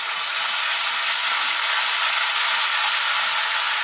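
Ginger-garlic paste sizzling loudly in hot oil as it is stirred with a wooden spatula. The sizzle swells over the first second, then holds steady.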